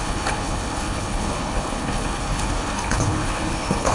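Computer keyboard keystrokes typed in short runs with pauses between: a few clicks at the start, a gap, then a handful more about three seconds in and near the end.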